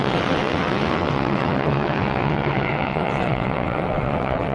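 Military jets flying overhead in a formation flyover: a steady rush of engine noise.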